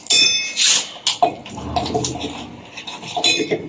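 Chocolate wrapper and knife being handled: a scatter of short crinkles, clicks and taps, a couple of them with a brief ring like metal touching metal.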